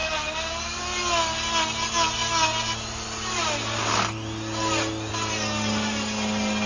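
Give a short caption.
Makita electric die grinder with a carving bur cutting into a wooden root ball, its motor whine wavering up and down in pitch as the bur bites in and eases off.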